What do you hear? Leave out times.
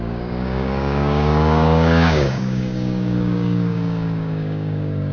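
Husqvarna 901 Norden's 889cc parallel-twin engine accelerating.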